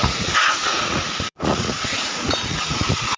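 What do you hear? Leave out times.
Steady rushing hiss of water and machinery, broken by several abrupt edit cuts.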